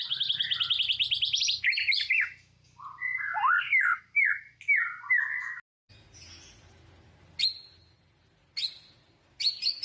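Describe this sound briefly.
White-rumped shama singing.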